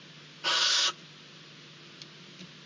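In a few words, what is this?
barn owl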